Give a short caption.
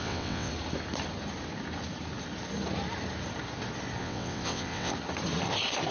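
A new paperback textbook being handled and opened.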